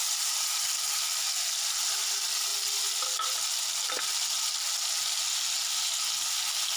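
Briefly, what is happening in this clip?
Tamarind water with chilli powder and salt sizzling in hot oil in a pan, with the red chillies and curry leaves fried just before, as it is sautéed down. It is a loud, steady hiss.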